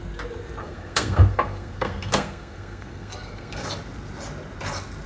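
Metal spatula scraping and knocking against a metal kadai while coarse semolina is stirred as it roasts in ghee: a few short sharp knocks and clicks, about a second in and again around two seconds, then fainter scrapes.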